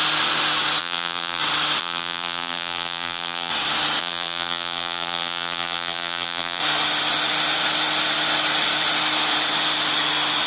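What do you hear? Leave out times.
Angle grinder with a flap grinding disc running steadily while a steel chisel is ground against it, a continuous whine with the hiss of metal grinding.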